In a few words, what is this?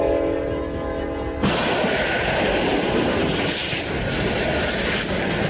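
train collision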